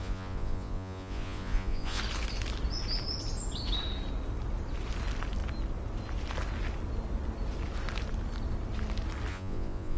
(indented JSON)
{
  "title": "dale, Piramida, Slovenia - slow walk",
  "date": "2013-04-24 17:16:00",
  "description": "dry leaves, wind, birds, small dry things falling down from tree crowns, distant creaks, train ...",
  "latitude": "46.58",
  "longitude": "15.65",
  "altitude": "379",
  "timezone": "Europe/Ljubljana"
}